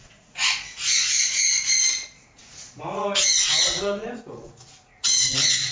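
Sun conures screeching: three bursts of rapid, high-pitched calls, each a second or more long.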